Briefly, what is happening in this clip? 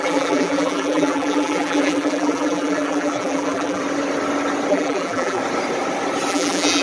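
Vertical lathe running with its table turning a large steel shaft while a bearing seat is machined: a steady hum under the noise of the cut.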